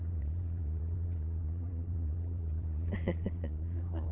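A low, steady engine hum at a constant speed, with a brief voice about three seconds in.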